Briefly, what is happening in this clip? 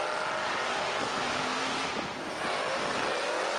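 Two tube-frame off-road race buggies' engines revving hard as they climb a steep dirt hill side by side, their pitch swinging up and down over and over.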